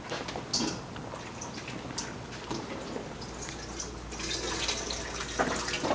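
Liquid dripping and splashing in a small bowl, with light handling clicks, busiest in the last two seconds.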